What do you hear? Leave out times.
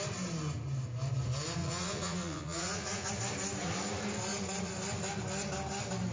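Car engine revved hard over and over, the revs dropping and climbing back repeatedly.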